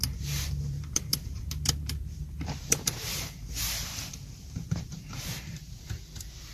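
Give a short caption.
A Mercedes E270 CDI's five-cylinder diesel hums low in the background while cabin buttons and switches are pressed, giving a string of sharp separate clicks, including the door's window switches.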